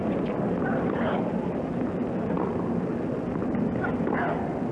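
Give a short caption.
Tennis rally heard on a TV broadcast.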